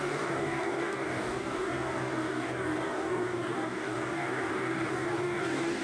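Motorcycle engines running at a steady pitch inside a steel-mesh globe of death.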